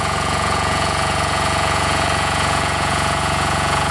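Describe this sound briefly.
Chinese 10-horsepower single-cylinder diesel engine on a Sears Suburban ST16 garden tractor, running steadily as the tractor drives along. It is held below full speed because it is still being broken in.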